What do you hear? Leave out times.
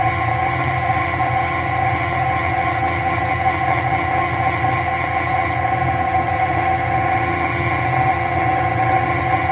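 Sapphire Radeon HD 5870 graphics card's squirrel-cage blower fan running with a steady, loud whine of several pitched tones that waver slightly. Its bearing is loose, letting the fan jiggle from side to side, which makes the annoying noise.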